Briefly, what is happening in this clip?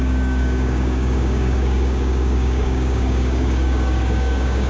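Kubota LX2610 compact tractor's three-cylinder diesel engine running steadily.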